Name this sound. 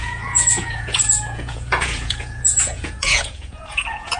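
rooster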